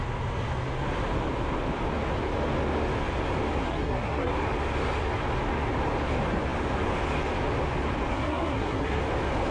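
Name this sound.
vehicle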